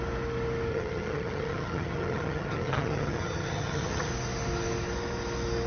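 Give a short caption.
Liebherr R936 crawler excavator running, its diesel engine rumbling steadily under a hydraulic whine that cuts out and comes back as the boom and stick are worked.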